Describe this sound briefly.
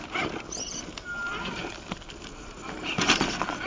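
Axial SCX10 II Deadbolt RC rock crawler's electric motor and gears whining as it crawls up rock in spurts, with many small clicks from the tyres and chassis on the stone.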